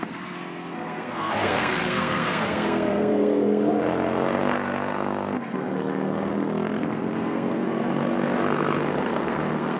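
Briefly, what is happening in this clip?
Racing motorcycles passing at speed, several in turn, each one's engine pitch falling as it goes by, with engine sound carrying on steadily between the passes.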